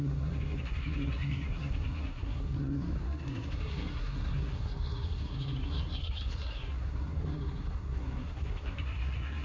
monheim, schleider weg, am schloss laar, flugzeug + pkw
flugzeugüberflug einer einmotorigen maschine am frühen abend, parallel vorbeifahrt eines pkw
soundmap nrw:
social ambiences, topographic field recordings